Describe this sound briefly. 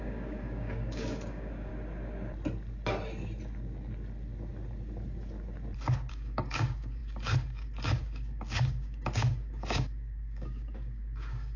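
Dishes and kitchen utensils clinking and knocking during home cooking, over a steady low hum. There are two spells of sharp clicks and clatter.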